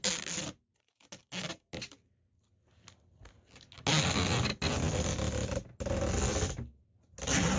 Taking the tape off of the keys of a piano.
sticky, duct, rip, strip, ripping, tear, tearing, tape, adhesive